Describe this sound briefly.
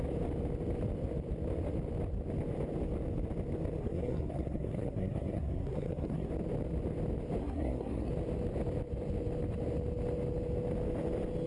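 Motorcycle at a steady freeway cruise: heavy wind rush on the microphone over the steady drone of a 1984 BMW R100RS's air-cooled boxer twin engine, holding an even pitch.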